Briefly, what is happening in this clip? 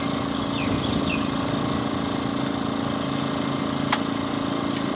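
A motor running steadily, a constant even hum.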